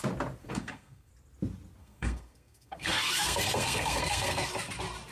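A few knocks of handling, then about three seconds in an electric drill turning the trotline line-puller wheel whirs up with a rising whine, runs for about two seconds and fades out.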